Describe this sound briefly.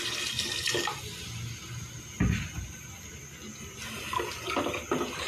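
Water being poured into a pressure cooker pot of chicken gravy.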